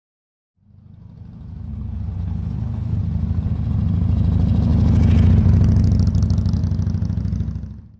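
A motorcycle engine running, swelling in about a second in, loudest around the middle and fading out near the end.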